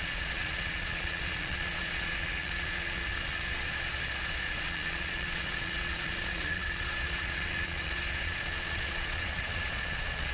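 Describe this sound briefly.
Motorcycle cruising at steady speed, with wind rushing over the on-board camera's microphone and the engine's drone holding an even pitch throughout.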